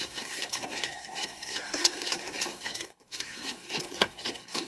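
Hand ratchet clicking rapidly as a socket on a long extension backs out a loosened engine mount bolt, with a brief pause about three seconds in.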